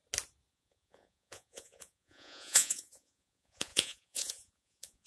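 Scissors snipping and scraping at the seal on a cardboard keyboard box: scattered sharp clicks, with two longer scratchy rasps about two and a half and three and a half seconds in.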